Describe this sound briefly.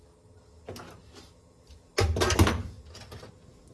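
Handling knocks and clunks around an open car dashboard: a few separate knocks.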